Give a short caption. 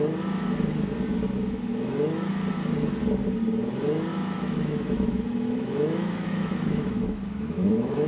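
HV37 Nissan Skyline Hybrid's 3.5-litre V6 revved again and again while stationary, heard through a BLITZ NUR-SPEC C-Ti aftermarket exhaust with a stainless body and titanium tail silencer.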